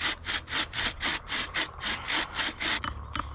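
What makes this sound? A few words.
hand saw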